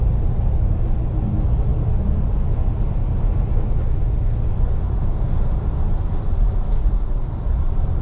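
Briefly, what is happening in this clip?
Bus in motion heard from inside the cabin: a steady low rumble of engine and road noise.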